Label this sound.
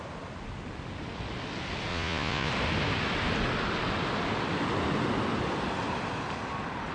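surf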